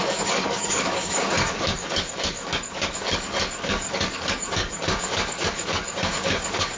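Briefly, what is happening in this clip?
Homemade 80 lb spring power hammer running.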